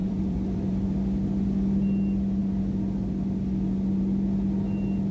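Ski boat engine running steadily at towing speed while pulling a slalom skier, heard from the driver's seat as an even hum. A faint short high beep sounds about every three seconds.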